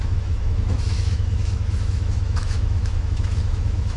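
A pickup truck's engine idling close by, a steady low rumble, with a few faint knocks and scrapes as a canoe is handled.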